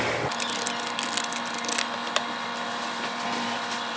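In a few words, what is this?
machine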